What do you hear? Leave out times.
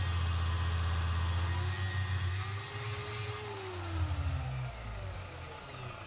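Parkside PTMS 180 A1 electric metal cut-off saw running and cutting through a 20×20 mm square steel tube with 2 mm walls, the motor's pitch sagging under load.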